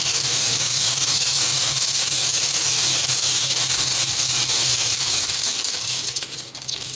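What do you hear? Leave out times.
Lego pneumatic inline-12 engine with a scotch-yoke crank running on compressed air: a steady hiss of air over a fast clatter from its cylinders and linkages.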